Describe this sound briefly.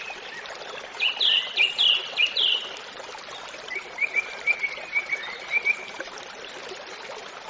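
Birds chirping over a steady rush of running water.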